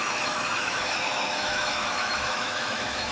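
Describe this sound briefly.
Corded handheld vacuum running steadily with a thin high whine, drawn over velvet upholstery to pull out pet hair before cleaning. Its sound dips and swells a little as it moves across the fabric.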